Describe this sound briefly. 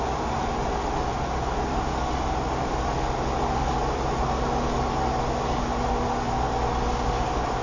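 Cabin noise of a 2010 Ford Everest cruising at steady highway speed: even road and tyre noise with a low, steady engine hum.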